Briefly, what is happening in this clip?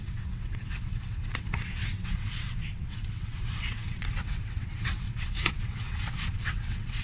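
Paper rustling and sliding in many short, irregular scrapes as the pages of a handmade junk journal are handled and a photo card is slid out of a paper pocket, over a steady low hum.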